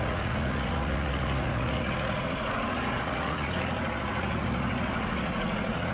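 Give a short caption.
Boat engine running steadily with a low hum, over water rushing through a sluice gate.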